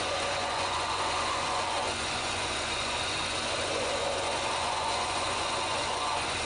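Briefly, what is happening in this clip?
2x72 belt grinder running while the knife's G10 handle scales are ground on the belt; the grinding swells and eases over about four passes as the piece is pressed on and lifted off.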